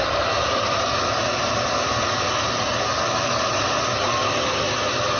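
Handheld electric hair dryer running steadily, its air blowing on a puppy's damp fur.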